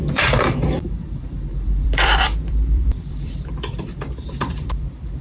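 Small desk handling sounds: one sharp click about half a second in, a short scraping rustle about two seconds in, then a few light taps of laptop keys near the end.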